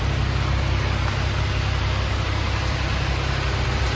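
Steady low mechanical rumble with an even hiss over it.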